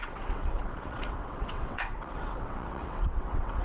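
Spoke key turning spoke nipples while truing a bicycle wheel: two sharp clicks about two seconds apart, with a few fainter ticks, over a low background rumble.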